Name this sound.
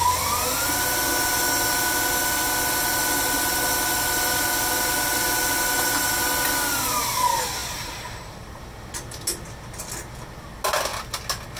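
lathe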